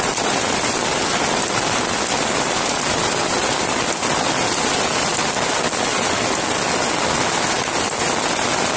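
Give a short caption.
Heavy rain falling steadily on a wet paved road and the grass and rice fields beside it, an even hiss with no letup.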